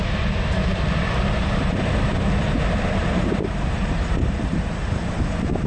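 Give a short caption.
Boeing 747-400 freighter's four jet engines at takeoff power as it lifts off and climbs past.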